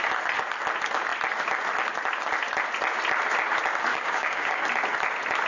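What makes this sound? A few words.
applause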